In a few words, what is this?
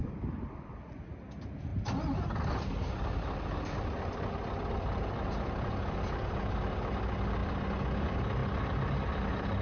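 truck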